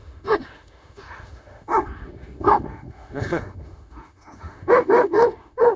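A large shepherd dog barking hard while lunging against its leash: single deep barks about a second apart, then a quick run of barks about four and a half seconds in.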